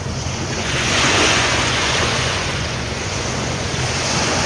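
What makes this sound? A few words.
waves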